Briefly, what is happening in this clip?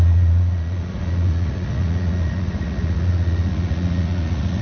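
Diesel multiple-unit trains running. First a steady low engine drone from a two-car unit moving through the station.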